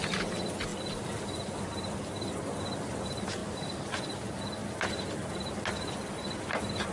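Crickets chirping steadily, a short high chirp about two or three times a second. Three sharp clicks stand out in the second half.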